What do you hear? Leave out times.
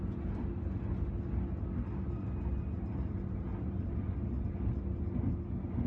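Interior running noise of a Gautrain electric train carriage travelling at speed: a steady rumble from the wheels and rails with a steady low hum and scattered small rattles.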